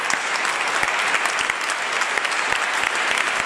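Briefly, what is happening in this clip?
Audience applauding, a long steady round of clapping.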